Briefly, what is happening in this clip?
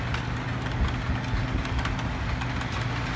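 HO scale model train running around the layout track: a faint steady electric hum with a light rolling rattle and scattered clicks of the wheels over the track joints.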